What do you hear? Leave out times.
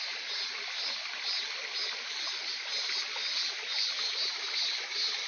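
Shallow mountain stream trickling over rocks, with cicadas singing in a steady pulsing chorus over the water.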